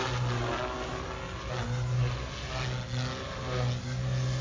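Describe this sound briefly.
JR Forza 450 radio-controlled helicopter in flight: its rotor and motor run continuously, the sound swelling and fading as it banks and manoeuvres.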